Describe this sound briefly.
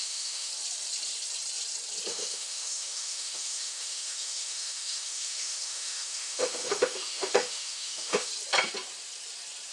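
Cold tap water running steadily into a kitchen sink over frozen chicken thighs.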